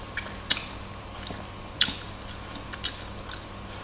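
A person chewing a mouthful of moist banana bread: a few soft, scattered mouth clicks and smacks over a low steady hum.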